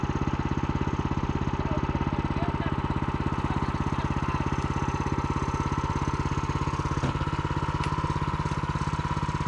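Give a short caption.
MTZ-09N walk-behind tractor's small single-cylinder engine running steadily.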